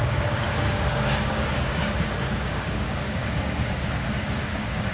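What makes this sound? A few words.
freight train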